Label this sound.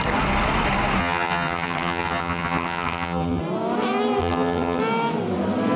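race car engine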